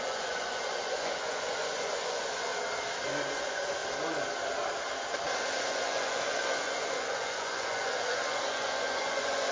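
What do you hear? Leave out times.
Hand-held hair dryers blowing steadily while long hair is blow-dried with a round brush.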